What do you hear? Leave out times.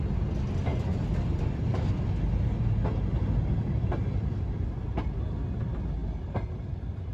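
Four-wheeled goods wagons of a slow goods train rolling past, their wheels clicking on the track in a regular beat over a low rumble.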